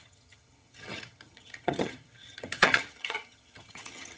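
Small plastic intercom parts and speaker wires being handled on a table: a few short rustles, knocks and rubs, the strongest about two and three seconds in.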